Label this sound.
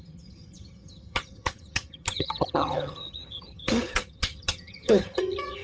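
bird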